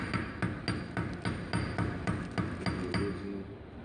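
Hammer striking a block on a wooden stump in quick, even blows, about three to four a second, each with a short ring. The blows stop a little after three seconds in.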